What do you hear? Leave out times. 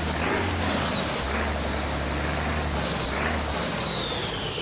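Radio-controlled scale model M54A2 truck running, its motor and gearbox whining high.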